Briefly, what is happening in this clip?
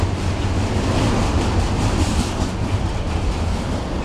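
BNSF double-stack container train passing close at speed: a loud, steady rumble of wheels on the rails.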